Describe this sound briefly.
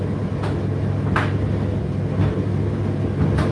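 Indesit IDC8T3 condenser tumble dryer running: a steady motor hum with irregular clicks and knocks from the load tumbling in the drum.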